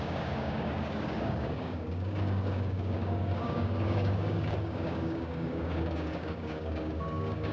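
Car engine running and the car driving along the road, a steady low hum with road noise.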